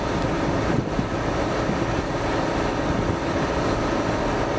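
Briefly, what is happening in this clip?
Boat's diesel engine running steadily: a constant hum in several steady pitches over a rushing noise.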